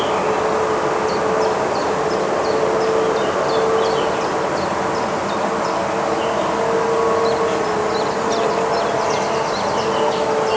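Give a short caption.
Distant jet engine noise from a Boeing 767-300 airliner rolling along the runway: a steady hum with a faint wavering tone. Small birds chirp faintly throughout.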